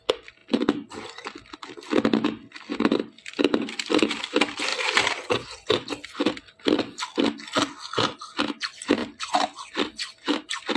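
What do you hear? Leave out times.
Hard clear ice being bitten and chewed.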